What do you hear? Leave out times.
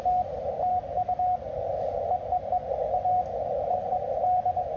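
Morse code (CW) on a ham radio receiver: a tone of about 700 Hz keying on and off over band hiss squeezed into a narrow CW filter.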